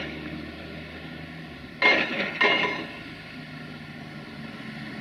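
Excavator-mounted hydraulic breaker working on concrete demolition rubble over the machine's steady engine hum, with two loud crashes of concrete cracking and rubble clinking about two seconds in, half a second apart.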